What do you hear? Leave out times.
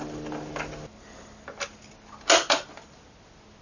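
Screwdriver undoing the screws of a Victron Lynx Power In's plastic cover: scattered sharp clicks and ticks of the driver tip and the plastic housing.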